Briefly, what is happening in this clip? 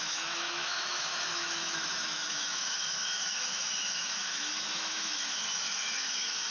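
Bench-mounted circular saw (table saw) running steadily while cutting a long strip off a large sheet board, its hum wavering slightly in pitch as the board is pushed through the blade.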